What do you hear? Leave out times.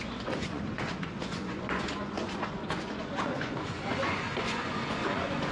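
Footsteps in sandals going down worn tiled stairs, a rapid run of steps, with indistinct voices behind them.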